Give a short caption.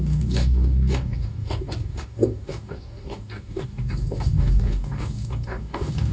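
Close-miked chewing of a mouthful of goat meat and greens, with many wet mouth clicks and smacks and a heavy low rumble underneath.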